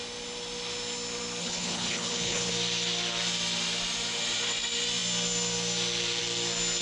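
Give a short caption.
Electric T-Rex 450-class RC helicopter in flight.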